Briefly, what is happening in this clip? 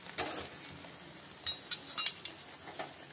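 Sugar-and-flour pitha deep-frying in a pan of oil with a faint sizzle, while a metal slotted skimmer and flat spatula clink and scrape against the pan as it is turned.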